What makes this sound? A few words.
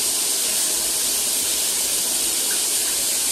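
running water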